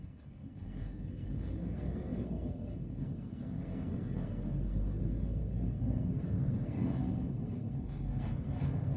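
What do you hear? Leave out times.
Flat paintbrush stroking fabric paint onto cloth stretched taut in an embroidery hoop: faint, repeated scratchy brushing.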